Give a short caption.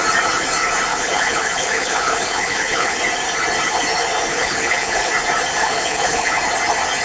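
Craft heat gun running steadily, its fan blowing hot air onto black embossing powder to melt it over a stamped image.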